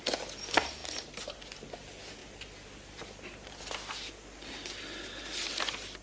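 A small diary being handled: two small clicks about half a second and half a second in, then soft rustling of paper pages being turned.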